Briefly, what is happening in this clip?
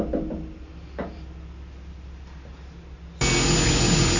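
A few light metal clunks as an aluminium disc is set into the mill's vise jaws.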